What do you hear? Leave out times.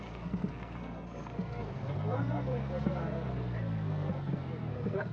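Car engines running amid indistinct chatter of people.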